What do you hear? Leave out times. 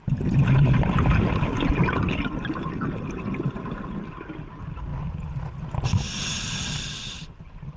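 Scuba diver breathing through a regulator underwater.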